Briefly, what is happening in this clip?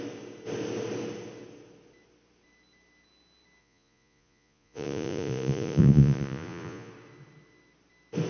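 Cloth rustling and handling sounds in four bursts that start suddenly and fade.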